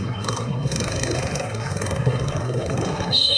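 One short, shrill blast of a referee's whistle about three seconds in, signalling the penalty kick, over the steady murmur of a large outdoor crowd.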